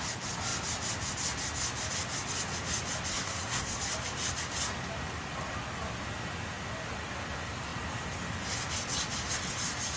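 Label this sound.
sanding block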